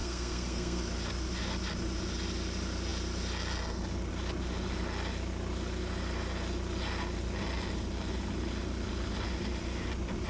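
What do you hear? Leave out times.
A welding arc crackling and hissing on the steel of a cracked Caterpillar excavator boom.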